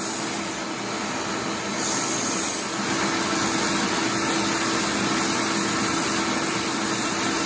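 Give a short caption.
Small benchtop belt sander running while a steel folding-knife part is held against the belt, a steady grinding hiss with a faint hum.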